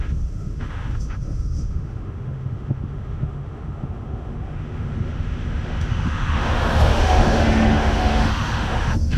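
Street traffic: a motor vehicle passes close by, its engine and tyre noise building about six and a half seconds in and easing off near the end, over a steady low rumble.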